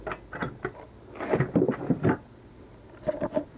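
Wooden timber block knocking and thudding against a steel bench vise as it is turned around and set between the jaws, in a series of separate knocks with a louder cluster about one and a half seconds in.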